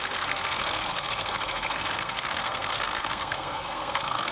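A rapid, even mechanical clatter of many fine ticks a second, mostly high in pitch, that fades out about three and a half seconds in.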